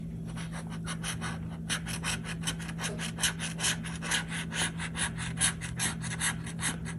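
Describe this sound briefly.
A metal scratcher tool rubbing the coating off a lottery scratch-off ticket.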